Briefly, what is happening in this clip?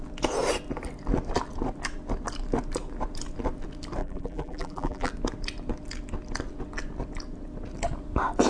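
Close-miked mouth sounds of eating whole shell-on prawns: many quick crunches and cracks as the shells are bitten, with wet chewing and a few longer sucking sounds.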